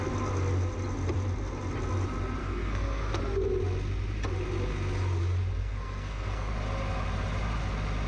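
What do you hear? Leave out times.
Bobcat 463 skid-steer loader's diesel engine running steadily under load while its hydraulics work the bucket, with a whining tone that shifts in pitch as the loader moves.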